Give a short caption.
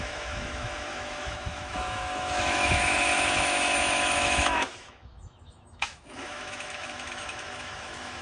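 Kärcher 620M electric pressure washer running with the trigger held.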